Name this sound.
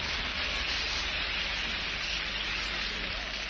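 applause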